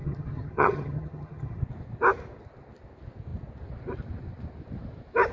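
A dog barking: four single short barks about a second and a half apart, the third fainter, over a low rumble.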